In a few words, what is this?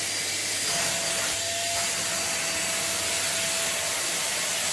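vacuum cleaner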